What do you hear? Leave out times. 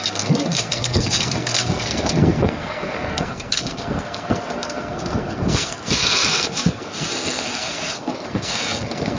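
Irregular knocks, clanks and rustles of a person walking up to a metal ladder and climbing it.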